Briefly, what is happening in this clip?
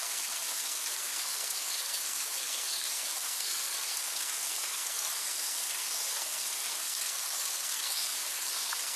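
Steady rush of a small stream and waterfall, with short high bird chirps now and then.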